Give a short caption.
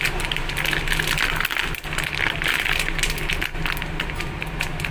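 Chicken tail pieces being stirred in dry all-purpose flour to coat them.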